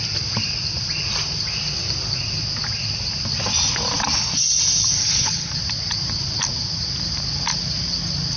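Steady, high-pitched drone of insects, with a few sharp clicks about four, six and a half and seven and a half seconds in.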